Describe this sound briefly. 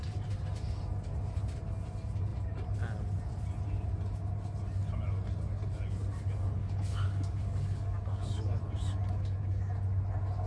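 Steady low rumble of a moving passenger vehicle heard from inside the cabin.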